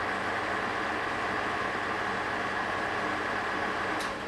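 1943 Sidney 16x54 engine lathe running at a high spindle speed, its headstock gearing making a loud, steady mechanical noise over a steady motor hum. Near the end there is a click and the gear noise falls away, leaving the lower hum.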